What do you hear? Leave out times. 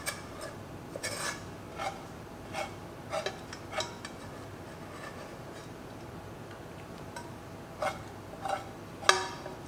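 A metal spoon scraping and knocking against a saucepan and ceramic plates while rice is served out.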